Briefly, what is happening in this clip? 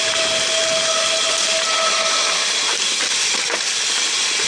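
Mountain bike rolling along a dirt singletrack: a steady hiss of tyres on dirt, with scattered clicks and rattles from the bike.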